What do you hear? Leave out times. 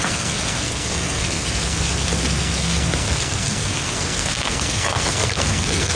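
A steady hiss like falling rain.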